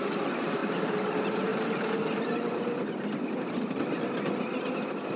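Vintage Brooklyn Union Elevated gate car running on an elevated line, heard from inside. Steady wheel-on-rail noise, with a gear whine that rises in pitch for about the first three seconds as the car picks up speed, then holds steady.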